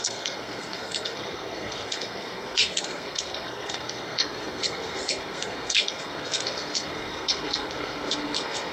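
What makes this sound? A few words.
clicks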